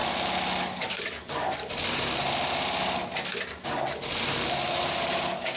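Brother BAS-342GXL industrial pattern sewing machine stitching at speed while its pallet is driven through the pattern. The sound swells and dips irregularly as it sews.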